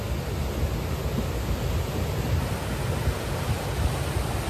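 The Beas river in spate: a swollen, muddy torrent rushing past in a steady, dense rush of water noise with a heavy low rumble.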